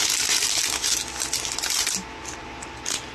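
Small clear plastic bags of diamond-painting drills crinkling as they are handled. The crinkling is busy for the first half and then dies down, leaving one sharp click near the end.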